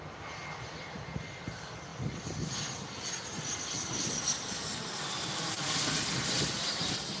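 Small twin-engine business jet on final approach, landing, passing low overhead: steady jet engine noise with a high whine that grows louder, loudest about six seconds in, then easing slightly.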